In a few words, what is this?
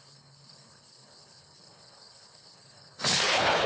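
rifle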